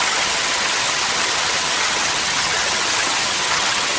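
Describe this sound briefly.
Steady hiss from a small camera's microphone, with a faint steady high tone under it.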